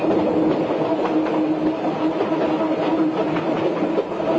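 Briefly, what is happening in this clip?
Mountain bikes rolling over a gravel track: a steady rumble of tyres on loose stones, with the dense crunch and rattle of gravel and bike frames.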